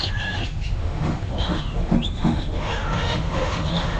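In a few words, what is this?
chick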